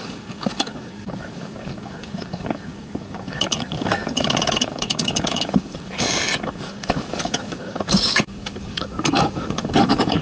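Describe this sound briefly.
Irregular light metallic clinks, taps and scrapes of hand tools and small steel brake parts being fitted by hand to a miniature railway riding car's steel frame, over a faint steady hum.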